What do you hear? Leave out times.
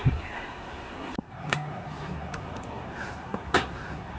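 Food being prepared by hand.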